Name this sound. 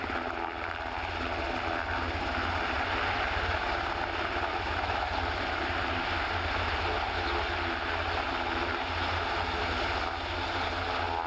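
helicopter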